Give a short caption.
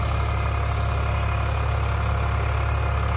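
Eicher 551 tractor's three-cylinder diesel engine running steadily under load, driving a rotary tiller that churns through the soil.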